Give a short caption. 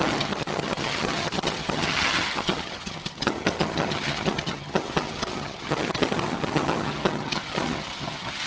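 Fireworks finale: a dense, continuous barrage of aerial bursts and crackle.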